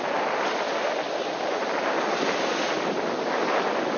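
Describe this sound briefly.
Ocean surf breaking and washing up the beach in a steady rush, with wind buffeting the microphone.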